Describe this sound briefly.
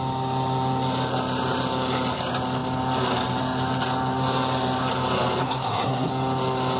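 Tractor engine held at high, steady revs, driving a forage chopper that is chopping whole corn plants for silage: a loud, steady machine drone.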